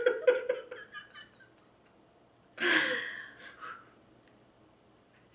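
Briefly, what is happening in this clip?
Helpless fit of giggling laughter in runs of short pulsing laughs.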